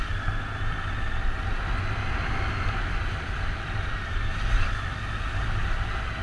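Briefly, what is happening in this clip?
Triumph Tiger motorcycle engine running on a rough dirt track, its pitch drifting up and down as the revs change, under a heavy low rumble of wind on the helmet microphone. A few sharp knocks come from bumps in the track.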